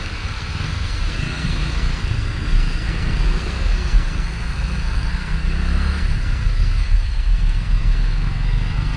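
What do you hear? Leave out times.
Motorcycle engine running steadily as the bike is ridden along a city street, heard from a camera mounted on the bike, with a low rumble that rises and falls a little with the throttle.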